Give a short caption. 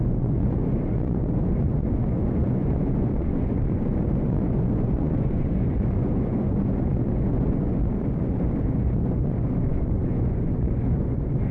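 ATV engine running steadily under way on a gravel trail, loud and constant in level, with rushing wind and ride noise on the mounted camera's microphone.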